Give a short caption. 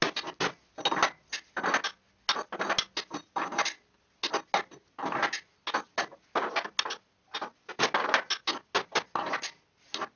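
Steel forging-press dies being lifted out of and set back into their locking die holder: many short metal clanks and scrapes, some ringing briefly.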